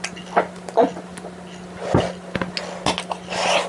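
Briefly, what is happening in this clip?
Scattered short clicks, smacks and breathy mouth noises from a person signing close to the microphone.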